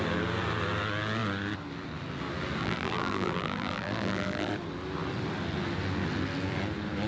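Motocross dirt bike engines revving hard during a race, pitch rising and falling as the riders throttle through corners and shift. The sound changes abruptly about one and a half and four and a half seconds in.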